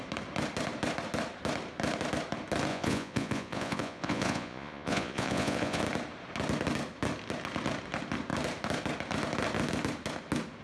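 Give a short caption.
Fireworks display: aerial shells bursting in a rapid, dense string of bangs.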